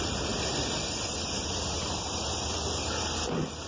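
Steady rushing hiss of the air conditioning blowing inside the cab of a 2015 Toyota Hilux with the engine running; the system is on but gives no cold air inside. A brief sharp sound about three and a half seconds in.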